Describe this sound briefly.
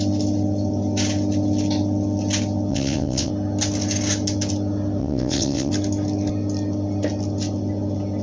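Chicken wings being turned over on a foil-lined baking tray: scattered light clicks, taps and crinkles of a fork and the foil, over a steady low hum.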